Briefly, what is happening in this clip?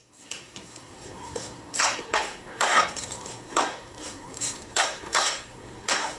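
Kitchen dishes and utensils being handled, click after click.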